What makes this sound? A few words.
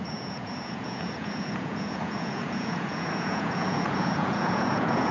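cricket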